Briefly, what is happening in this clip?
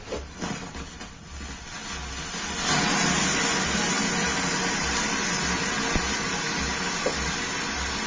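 Copper oxide thermite mixture catching and burning: a few faint crackles.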